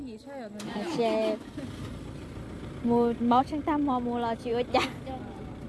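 Toyota Hilux pickup's engine starting about a second in, then idling steadily.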